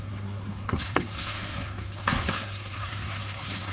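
Dirty water pouring out of a black waste hose into a plastic tub as an EasyPod pond filter is drained to flush out its sludge, with a steady low hum underneath and a couple of brief splashes.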